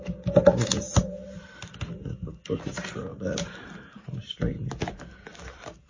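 Irregular light clicks and taps as a hand with long acrylic fingernails moves over the thin pages of an open Bible.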